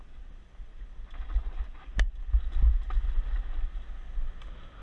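Pivot Mach 5.7 full-suspension mountain bike ridden over a rough dirt trail, heard from a camera mounted on bike or rider: steady low wind buffeting on the microphone with tyre crunch and rattles, and a sharp knock about two seconds in.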